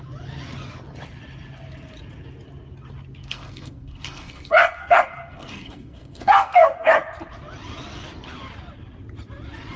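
A puppy barks five times, in two quick bursts: two sharp barks, then three more a moment later. She is barking at a radio-controlled toy monster truck.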